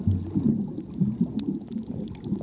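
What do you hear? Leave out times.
Water noise heard through a camera microphone held underwater.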